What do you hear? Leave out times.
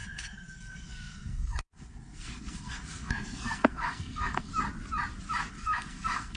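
Poultry calling in the yard.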